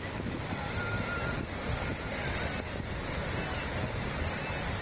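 Small waves breaking in the shallows and washing up the beach: a steady rush of surf.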